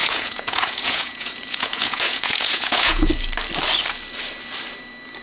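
Plastic wrapping crinkling and tearing in irregular bursts as it is handled, with a dull bump about two and a half seconds in. A faint steady high whine from a computer fan runs underneath.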